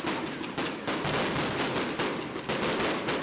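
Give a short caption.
Fireworks going off in a loud, dense, continuous barrage of rapid bangs and crackles.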